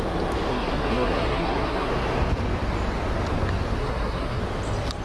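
Steady rumble of road traffic crossing the concrete bridge overhead, with a single sharp click near the end.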